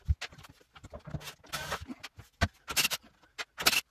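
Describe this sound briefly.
Irregular wooden knocks, clunks and scrapes as shelves are lifted out of wooden upper kitchen cabinets and handled, with a few sharp clicks among them.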